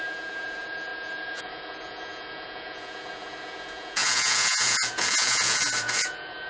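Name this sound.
welder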